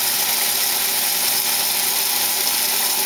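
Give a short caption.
A Whirlpool-built 1968 Kenmore 900 series top-load washer agitating a load: the machine's drive runs steadily with water churning in the tub.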